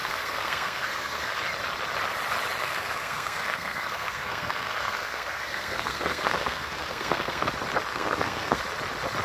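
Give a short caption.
Ocean surf breaking and foamy wash running up the sand at the water's edge: a steady rushing hiss that gets choppier.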